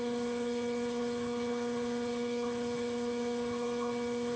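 Steady hum made of one low tone with evenly spaced overtones, with a fainter higher tone slowly falling in pitch through the second half.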